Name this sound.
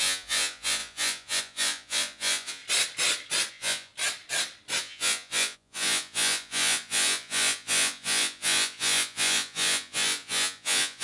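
spray can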